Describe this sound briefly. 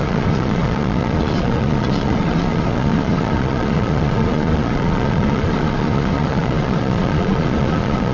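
Beef fat pieces simmering in water in a steaming wok, under a steady mechanical hum and rushing noise, with a few faint pops.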